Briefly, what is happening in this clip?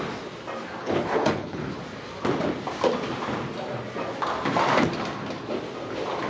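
Tenpin bowling alley noise: a steady rumble with a run of sharp knocks and clatters of balls and pins.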